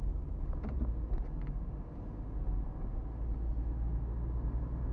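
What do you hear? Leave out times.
Steady low rumble of a car's engine and tyres, heard from inside the cabin while driving slowly. Stretches of indistinct talk come and go several times over it.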